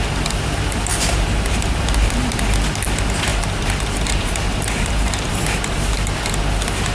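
Many small, irregular clicks and ticks from a computer mouse and its scroll wheel as the drawing is zoomed and panned, over a steady low hum.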